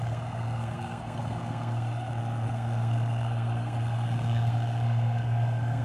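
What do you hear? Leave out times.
Rice combine harvester running steadily as it cuts and threshes paddy: a steady, unbroken low engine hum with a faint higher whine from the machinery.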